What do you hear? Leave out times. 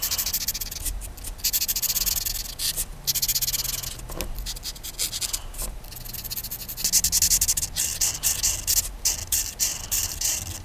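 Coloring utensil rubbed over paper in quick back-and-forth strokes, a continuous scratchy rubbing broken by a few short pauses.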